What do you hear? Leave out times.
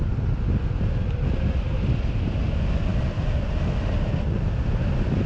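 Steady rush of airflow buffeting the microphone of a wing-mounted camera on a hang glider in flight.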